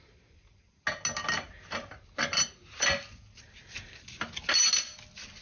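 Steel clutch-pack plates of a ZF 8HP55 automatic transmission clinking and clattering against each other and the clutch housing as they are fitted. A run of sharp metallic clicks with short ringing starts about half a second in, the loudest about four and a half seconds in.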